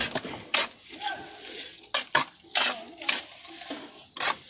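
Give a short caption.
Steel mason's trowel working cement mortar: it scoops mortar off a metal-edged hawk and scrapes it onto concrete, making many irregular metallic clinks and scrapes.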